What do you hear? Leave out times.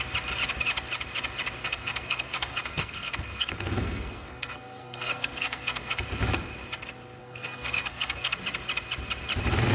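Kawasaki Vulcan 500's parallel-twin engine running on the lift.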